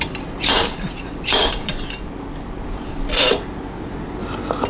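Metal-on-metal clicking and clinking in four short bursts, then fainter clicks near the end, as a wrench turns the forcing screw of a large bearing puller. The puller is drawing a tight press-fit bearing out of an NSG370 transmission's rear housing.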